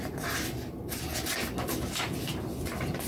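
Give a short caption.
Printed paper pages of a picture book being handled and turned by hand, rustling with several short crinkles.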